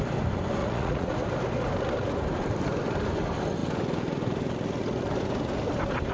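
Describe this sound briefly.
Go-kart engine running at racing speed, heard from the driver's seat, its pitch dipping and climbing again a few times as the kart slows and accelerates.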